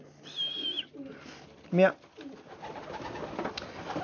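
Racing pigeons cooing and moving about in a small loft, with a short high whistle about half a second in and a brief voiced call, heard as "meow", about two seconds in.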